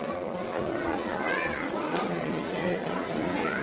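Indistinct chatter of an audience in a large hall, many overlapping voices including children's, with no single clear speaker.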